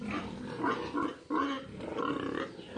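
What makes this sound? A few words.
pig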